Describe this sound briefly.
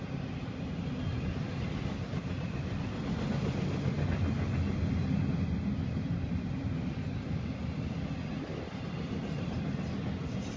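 Freight cars of a long train rolling past close by: a steady rumble of steel wheels on rail, with clickety-clack over the rail joints.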